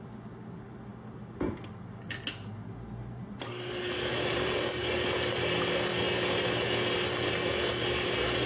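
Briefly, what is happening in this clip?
KitchenAid tilt-head stand mixer's motor running steadily, its flat beater mixing thick banana bread batter in a steel bowl.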